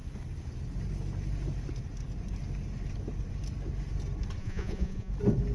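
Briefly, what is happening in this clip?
Lifted Subaru wagon crawling along a rutted mud trail, heard from inside the cabin: a steady low rumble of engine and drivetrain, with a few louder bumps as the car lurches through ruts.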